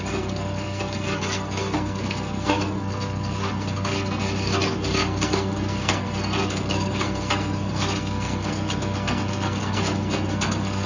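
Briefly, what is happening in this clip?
Petrol-engined garden wood chipper-shredder running at a steady speed, with a dense crackle of branches being chipped.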